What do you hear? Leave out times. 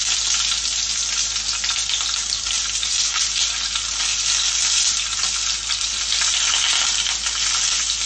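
Onion pieces frying in hot oil in a skillet: a steady sizzle full of fine crackles.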